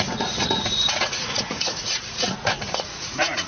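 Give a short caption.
Egg noodles stir-frying in a large steel wok: a metal slotted spoon and tongs scrape and clank against the pan over a steady sizzle.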